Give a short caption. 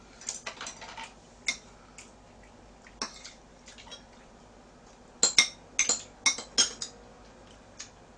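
Eating utensils clicking and clinking against a rice bowl and a frying pan while food is scooped and mixed. The clicks are scattered.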